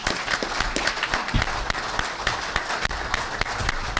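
Audience applauding, with many individual hand claps standing out.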